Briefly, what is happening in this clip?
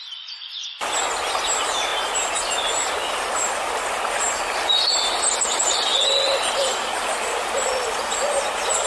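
Steady rush of a shallow forest stream, with birds chirping over it and one bird giving a run of low, repeated hoots.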